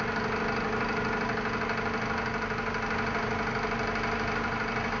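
Vertical milling machine running steadily, its 3/4-inch two-flute end mill cutting an aluminium block to true up its surfaces.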